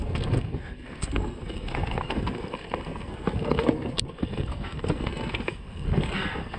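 Vitus Sommet 29 full-suspension mountain bike descending a rough dirt trail: tyres rumbling and the bike rattling and clattering over roots and bumps, with a sharp clack about halfway through. Wind buffets the chest-mounted microphone.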